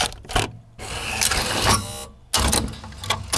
Sound effects > Other mechanisms, engines, machines
U-matic VTR tape insert sound 2
At the very start of the sound you can hear the cassette being inserted then shortly after the front loading mechanism takes the cassette inside the machine. Recorded with a Zoom H1n.